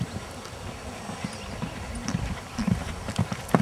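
Hoofbeats of a horse cantering on sand arena footing: irregular dull thuds, with one sharper, louder knock near the end.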